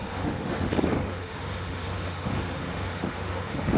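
A boat's engine running steadily at low revs under wind buffeting the microphone, which comes in gusts about a second in and again near the end.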